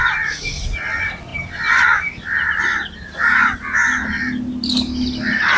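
A crow cawing repeatedly, a string of about eight short harsh calls in a row.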